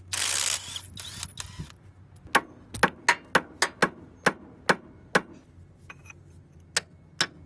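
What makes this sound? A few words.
hammer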